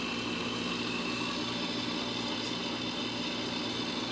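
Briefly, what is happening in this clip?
Window-type air conditioner running with its new run capacitor fitted: compressor and fan humming steadily, now that the compressor starts properly.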